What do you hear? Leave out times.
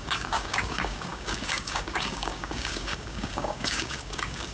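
A person eating rice with chicken curry and egg curry by hand: chewing and mouth sounds, with the hand working the rice on the plate. Many short clicks run throughout.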